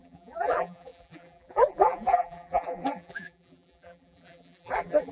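Dogs barking in about four short bouts, the last one near the end.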